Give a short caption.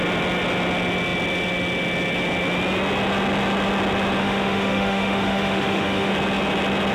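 Model airplane's motor and propeller, heard from a camera on the wing, running steadily under a rush of air noise.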